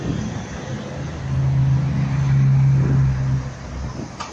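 Electric tram rolling past close by: a low rumble with a steady low hum that swells to its loudest in the middle and then fades, and a sharp click near the end.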